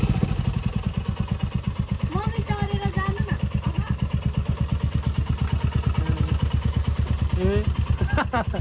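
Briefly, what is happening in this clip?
Motorcycle engine idling, a rapid, even beat that holds steady.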